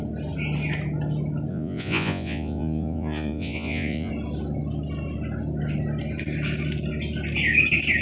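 A cat wand toy rustling and rattling as a kitten bats and grabs at it, with sharp light clicks and taps, over a low steady room hum. A wavering high chirping sound comes in about seven seconds in.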